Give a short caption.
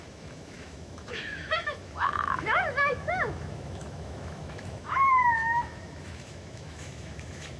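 A child's distant voice calling out.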